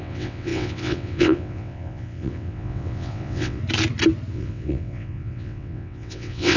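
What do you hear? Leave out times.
A knife cutting and scraping through a tuna fillet on a wooden cutting board, with about eight short sharp knocks and clicks of the blade.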